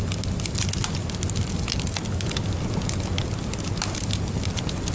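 Wood fire in a fireplace crackling, with irregular sharp pops and snaps, several a second, over a steady low rumble.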